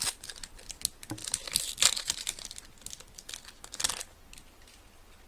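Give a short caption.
A Battle for Zendikar booster pack's foil wrapper being torn open and crumpled by hand.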